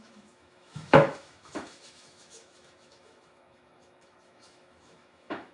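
Knocks from things being handled on a craft table: a sharp knock about half a second in, a lighter one just after, and another near the end, with quiet between.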